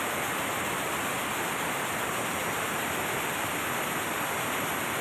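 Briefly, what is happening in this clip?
MAN B&W auxiliary diesel generator running steadily under load, heard close up as a loud, even wash of machinery noise with no separate firing beats.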